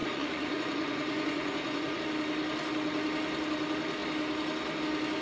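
Dodge-modified, supercharged 1925 Packard 1M-1242 V-12 engine idling steadily.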